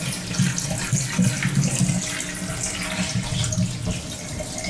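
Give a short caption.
Tap water running steadily into a sink.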